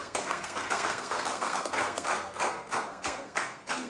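A small crowd clapping, settling into a steady rhythm of about three claps a second.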